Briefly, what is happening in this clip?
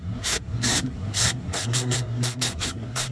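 Ryobi ONE+ PBLID02B impact driver driving long construction screws into a wooden post.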